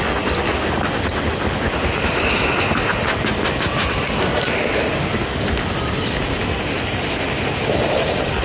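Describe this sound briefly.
Graphite pencil shading on paper: a soft, steady scratching of the lead against the sheet.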